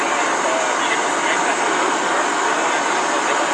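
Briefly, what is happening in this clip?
Indistinct voices over a steady, dense outdoor din, with no clear words.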